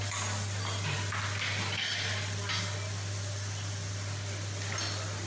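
Kitchen clatter: scattered clinks and knocks of metal bowls, trays and utensils on steel benches, the loudest about two seconds in with a short ringing, over a steady low hum.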